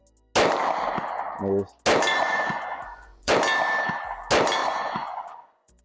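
Four pistol shots, about a second to a second and a half apart, each followed by a long metallic ringing tail.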